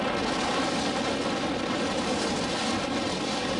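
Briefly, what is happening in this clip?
Motorboat engine running at a steady speed, a constant drone with even pitch, with wind noise on the microphone.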